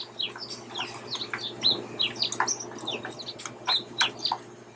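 Small birds chirping, quick downward-sliding chirps several a second, some overlapping, over a faint steady low hum.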